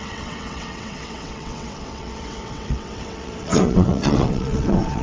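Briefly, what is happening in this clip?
Hydraulic straw baler running with a steady hum.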